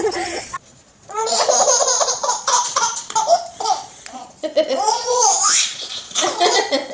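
A baby laughing hard in repeated bursts of belly laughter, starting about half a second in.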